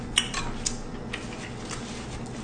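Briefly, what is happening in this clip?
A person chewing seafood-boil food, with small wet mouth sounds and a scattering of short clicks.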